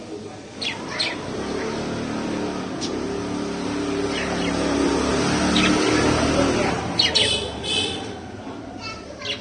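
Pet budgies and finches chirping: short, high calls here and there, with a burst of louder calls about six and a half seconds in and more just before the end.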